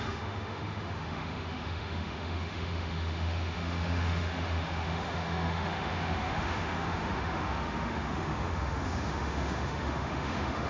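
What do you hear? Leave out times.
Road traffic on a city street.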